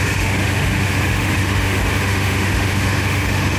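Hot air balloon inflator fan running steadily, blowing cold air into the envelope lying on the ground: a small engine's low, even hum under a rush of air, at the cold-inflation stage before the burner is lit.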